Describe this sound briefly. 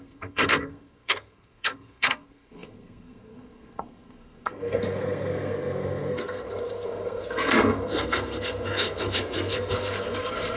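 Several sharp clinks and knocks of rusty cast-iron meat grinder parts handled on a parts washer's steel grate.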